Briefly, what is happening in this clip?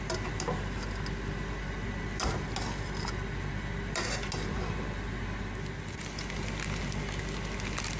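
Ground beef and fried onions sizzling in a steel pot.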